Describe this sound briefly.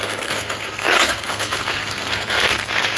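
A clear plastic bag crinkling in the hands as the T-shirt inside is handled and pulled open, in several separate rustles.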